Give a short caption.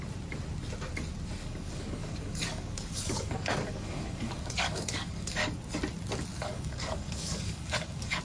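Spatula scraping and tapping against a non-stick wok as fried rice is stir-fried, in irregular clicks and scrapes, with a steady low hum underneath.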